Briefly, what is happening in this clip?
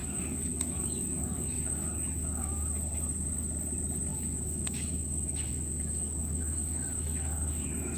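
Outdoor natural ambience: a steady high-pitched insect drone with many short repeated chirps over a constant low rumble.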